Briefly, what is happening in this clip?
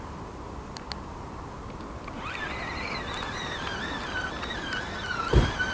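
Spinning reel on a feeder rod being cranked, its gears giving a faint, wavering whine.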